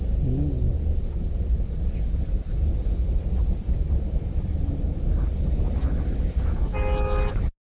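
Low, steady rumble of road traffic and the car's own running, heard from inside the car cabin. A car horn sounds once near the end, lasting under a second.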